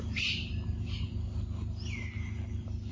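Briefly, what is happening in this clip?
Forest ambience: a few short, falling bird chirps over a steady low hum.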